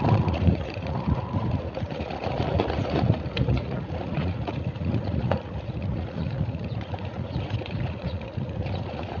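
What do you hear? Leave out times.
Riding a bicycle along a dirt path: wind buffeting the microphone and the rumble of the tyres on the rough surface, with an occasional knock from a bump.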